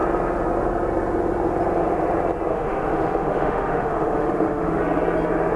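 Steady droning noise with a low hum underneath.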